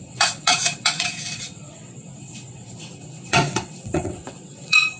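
Metal spoon clinking and scraping against the bowl and glass dish as ice cream is scooped and dropped onto cake: a handful of sharp clinks, the last one near the end ringing briefly.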